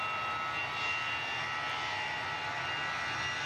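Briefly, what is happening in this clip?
AirAsia Airbus A320's twin jet engines at take-off power on the runway roll: a loud fan whine with several steady tones over a heavy rush.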